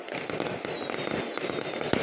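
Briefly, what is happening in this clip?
Many fireworks and firecrackers going off at once all around: a continuous din of bangs and crackling, with short high whistles now and then.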